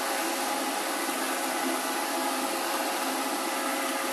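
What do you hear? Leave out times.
Alfawise X5 robot vacuum cleaner running in automatic cleaning mode: a steady, unchanging whir of its suction fan and brushes, with a faint steady whine in it.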